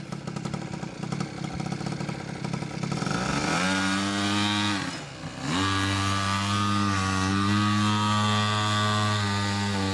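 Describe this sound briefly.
Small 50cc two-stroke mini moto engine catching after a few sputtering pops.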